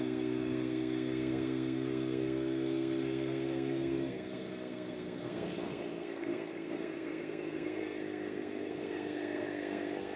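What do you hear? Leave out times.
Viper 150cc dirt bike's single-cylinder four-stroke engine running under way, its pitch creeping steadily upward as it pulls.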